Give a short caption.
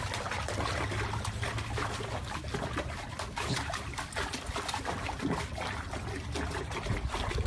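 Pool water splashing and dripping in irregular splatters as a puppy paddles and scrambles at the pool's edge.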